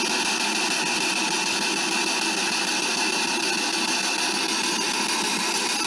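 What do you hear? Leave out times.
Handheld spirit box (ITC Research Device) sweeping the radio band, played through a round external speaker: a loud, steady rush of radio static with no clear words.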